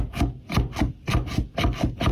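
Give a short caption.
Rhythmic rasping scrapes, like a hard textured tip worked against a surface.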